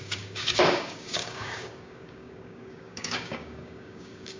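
Kitchen knife cutting through a dragon fruit's skin and flesh against a wooden cutting board, a crunching slice that peaks about a second in. A shorter burst of knocking and rustling follows a little past three seconds in, over a faint steady hum.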